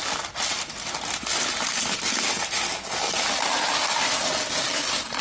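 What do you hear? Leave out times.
Husks being peeled and torn off boiled bamboo shoots by hand, crinkling and tearing.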